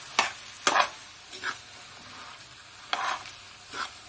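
Metal spatula stirring a mashed potato and pea filling in a metal kadhai, scraping and knocking against the pan several times at an uneven pace.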